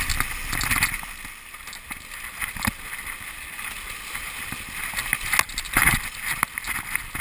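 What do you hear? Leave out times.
Mountain bike descending fast on a rocky gravel trail, heard from a body-mounted camera: wind buffeting the microphone, tyres crunching over stones, and the bike and camera rattling with sharp knocks over bumps.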